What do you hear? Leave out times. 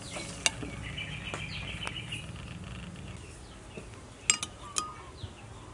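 Metal spoon scooping and clinking against a ceramic soup bowl and a small glass dipping bowl: a handful of separate sharp clinks.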